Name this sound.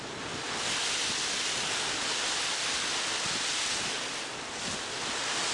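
wind noise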